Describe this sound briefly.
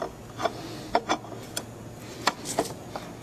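Metal scraping and clicking of a hooked pry bar worked back and forth under a Ford 6.0L Powerstroke EGR valve stuck in its bore with carbon.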